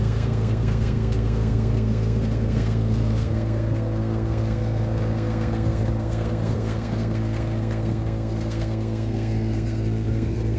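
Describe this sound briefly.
Tractor-driven multi-crop side-basket thresher running under load while threshing groundnuts: a loud, steady mechanical hum with a strong low drone.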